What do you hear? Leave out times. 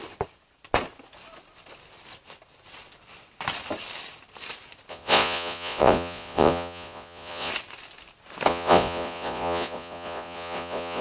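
Hand work with bamboo: irregular knocks and taps with crinkling, tearing rustles between them.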